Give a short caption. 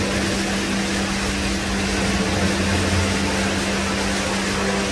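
Rain Vortex indoor waterfall pouring from the roof into its pool: a loud, steady rush of falling water with a constant low hum underneath.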